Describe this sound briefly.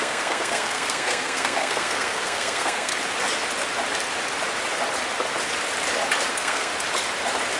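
Steady rain falling.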